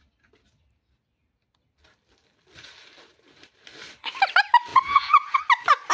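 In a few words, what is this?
child laughing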